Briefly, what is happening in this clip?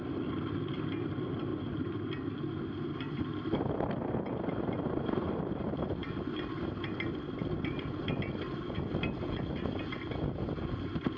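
Motorcycle riding along a snow-covered road.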